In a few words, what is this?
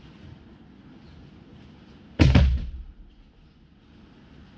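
judo throw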